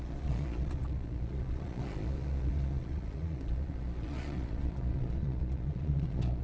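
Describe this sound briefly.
Inside a moving car: steady low rumble of the engine and tyres on the road.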